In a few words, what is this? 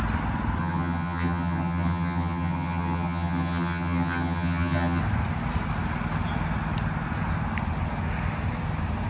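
outdoor ambience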